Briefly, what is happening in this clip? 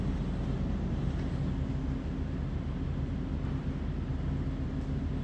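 Steady low hum of the Raymond electric forklift and warehouse.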